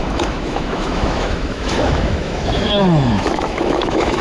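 Wind buffeting the microphone over the wash of surf, with a few sharp clicks and a short falling vocal exclamation about three seconds in.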